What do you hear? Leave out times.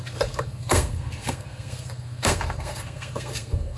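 Carbon-fibre subwoofer cone struck by hand in a load test of its strength.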